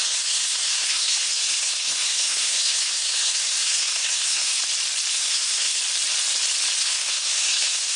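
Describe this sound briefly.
Breaded fish fillets frying in shallow oil in a skillet, a steady sizzle.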